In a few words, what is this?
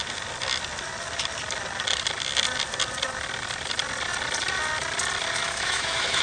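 horse cart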